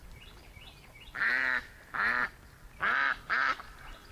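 Ducks and geese (waterfowl) calling: four loud calls, the last two close together.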